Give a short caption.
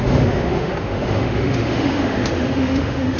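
Greens and seafood stir-frying in a metal wok over a gas burner.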